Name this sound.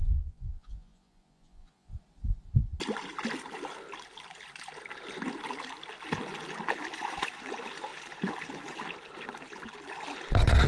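water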